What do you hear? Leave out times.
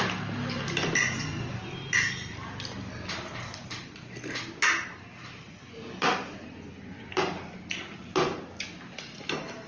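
Metal spoons and forks clinking and scraping against a ceramic plate and bowl, in many short, irregular clicks.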